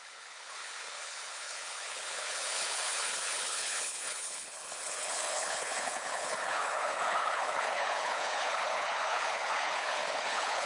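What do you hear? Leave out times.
Three-cylinder LNER Peppercorn A1 Pacific steam locomotive 60163 Tornado running through at speed with its train.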